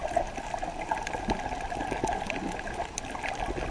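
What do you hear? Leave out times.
Muffled underwater water noise heard through a submerged camera's housing while snorkelling over a coral reef.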